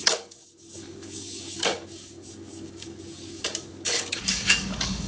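A cloth rag wiping cutting dust off the surface of a large-format tile: a few short rubbing strokes, with light knocks as the tile is handled.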